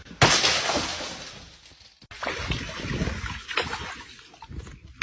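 A sudden loud crash that dies away over about a second and a half, then water from a garden hose splashing into a paddling pool as a dog bites at the hose.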